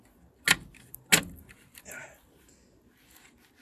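Plastic wheel trim being pressed onto a car's steel wheel: two sharp knocks about two-thirds of a second apart in the first half, with lighter clicks and ticks around them.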